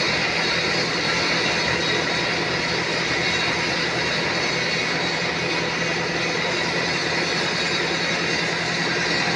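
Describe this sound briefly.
Band sawmill running steadily, its blade cutting a teak log, with a constant motor hum under the sawing noise.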